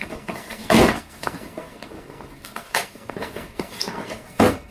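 White cardboard box being handled and opened: light rustling with three short, sharp cardboard noises, the loudest about a second in and near the end.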